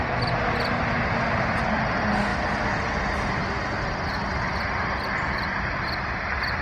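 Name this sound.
insects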